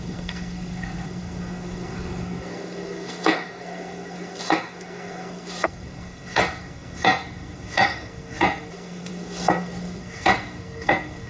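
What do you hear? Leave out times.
Chef's knife chopping garlic cloves on a wooden cutting board.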